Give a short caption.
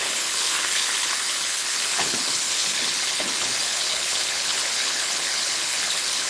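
Seasoned beef steaks frying in hot oil in a nonstick pan: a loud, steady sizzle, with tongs now and then moving the meat.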